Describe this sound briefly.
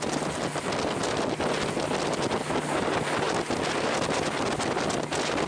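Wind buffeting the microphone over the steady run of a motorboat's engine, with water rushing and splashing along the hull as the boat runs through the chop.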